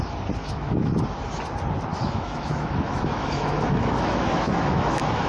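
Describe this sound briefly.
Outdoor city street ambience.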